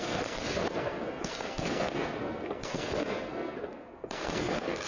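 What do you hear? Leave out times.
A ground-lit firework battery (cake) fires a rapid, continuous string of shots and crackling bursts.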